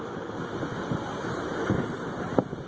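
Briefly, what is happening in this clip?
Steady rush of surf washing up the beach, with wind on the microphone, a backhoe's engine running, and short snatches of onlookers' voices.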